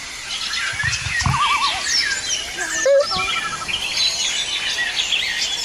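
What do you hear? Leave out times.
A chorus of many small birds chirping and calling.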